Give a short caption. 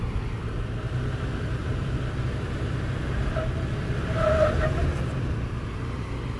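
Toyota 4Runner's 4.0-litre V6 running at low speed as the truck crawls over rock ledges.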